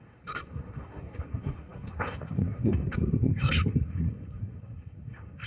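A German Shorthaired Pointer biting down on a squeaky tennis ball, giving about five short, high squeaks at irregular intervals.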